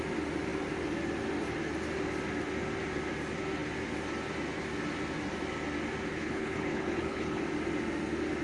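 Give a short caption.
Caterpillar 420E backhoe loader travelling along a road, its diesel engine running at a steady pace, heard from inside the cab.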